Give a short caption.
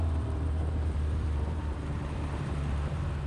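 An engine running steadily at a constant speed.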